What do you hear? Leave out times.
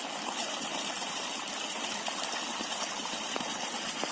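Water gushing steadily from an inlet pipe and splashing into a trout pond.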